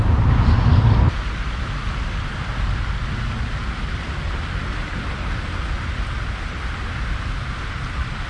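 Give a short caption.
Outdoor city ambience: a steady rush of distant traffic.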